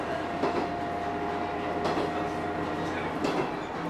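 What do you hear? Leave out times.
Diesel railcar running at speed, heard from beside the driving cab.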